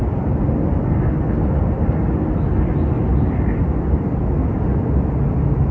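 Steady low rushing outdoor background noise, even throughout with no distinct events.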